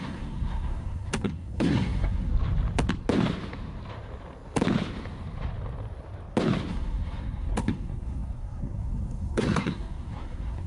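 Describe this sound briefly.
A 149-shot, 20–25 mm consumer firework cake firing, heard from about 100 metres.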